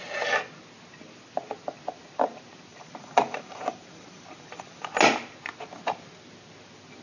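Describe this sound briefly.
Plastic plug clicking and scraping against a wall socket as it is worked in by hand, the prongs not going in easily. Scattered clicks and short scrapes.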